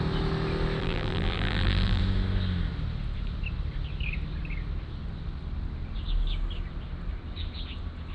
Nangan Township, Taiwan - Birdsong
In the corner of the road, Birdsong, Traffic Sound